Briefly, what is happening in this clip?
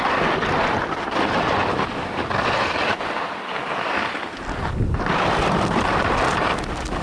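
Skis scraping and carving over hard snow through a run of turns, with wind rushing over the microphone; the noise swells and fades over and over as the turns come.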